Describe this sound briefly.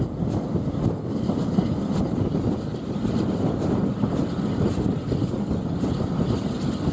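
Heritage railway coach running along the line, heard out of an open carriage window.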